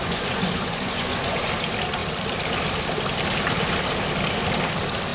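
Water splashing and trickling steadily in a garden fountain.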